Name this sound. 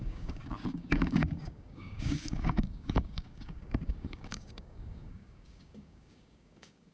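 motorcycle kick-start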